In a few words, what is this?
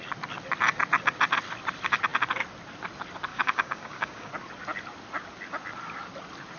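duck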